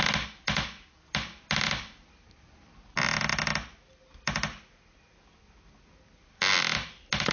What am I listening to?
Sound effects > Objects / House appliances
Variations on a squeaky window, for the needs of a movie.